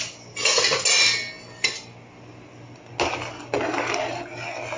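Metal spoon clinking and scraping against a metal pot: a few sharp clinks in the first two seconds, then steady scraping while thick soup is stirred from about three seconds in.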